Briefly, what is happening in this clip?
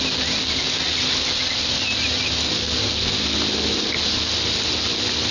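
Outdoor backyard ambience: a steady low hum, a faint high insect buzz, and a few faint short chirps.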